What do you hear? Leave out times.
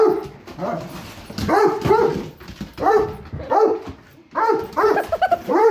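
A dog barking over and over at a toy truck, short barks often in quick pairs.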